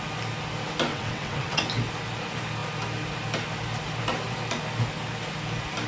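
Spoons and hands on china: light, irregular clinks and clicks of cutlery against plates and bowls during a meal, about one every second, over a low steady hum.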